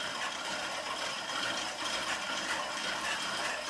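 Spinning bike's flywheel and drive running steadily as it is pedalled, an even mechanical whir.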